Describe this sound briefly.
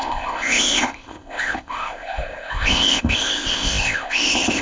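1:24-scale RC rock crawler climbing rocks.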